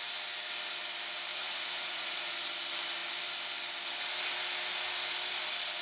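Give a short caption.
Work Sharp Ken Onion Edition electric belt sharpener running with its coarsest red abrasive belt, grinding steel off the spine of a chef's knife to reshape its broken tip.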